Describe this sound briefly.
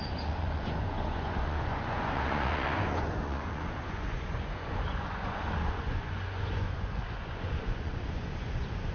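Car driving along a country lane: a steady low rumble of engine and tyres on the road.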